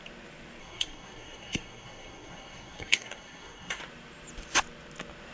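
A few scattered clicks and light taps, about five over several seconds, as a hand handles things on a desk by the keyboard.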